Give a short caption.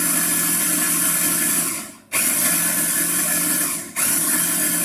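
Electric hand blender with a chopper-bowl attachment blitzing roughly chopped onion, celery, tomato and fresh herbs. The motor runs in short pulses that stop and restart.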